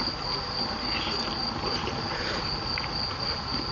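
Crickets trilling, a steady, unbroken high-pitched chirring, with one short sharp click about three seconds in.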